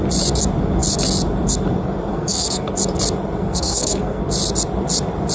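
Handwriting strokes on a phone's glass touchscreen: about a dozen short, soft scratches at irregular intervals as letters are written, over a faint steady room hum.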